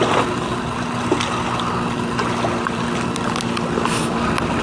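A steady, low engine hum, as from a boat motor running slowly, under light water noise, with a few small sharp clicks in the last couple of seconds.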